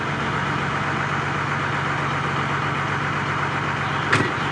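UAZ off-roader's engine running steadily at low revs as the vehicle creeps through swamp mud, with one short sharp click about four seconds in.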